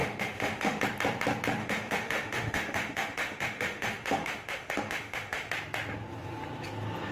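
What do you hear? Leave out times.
Steel spoon rapidly beating raw egg mixture in a plastic bowl.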